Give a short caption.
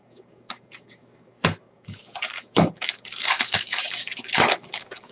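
Hockey trading cards being handled.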